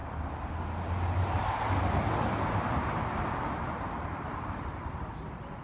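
Street traffic with a vehicle passing: its noise swells about a second in, peaks around two seconds and then fades away.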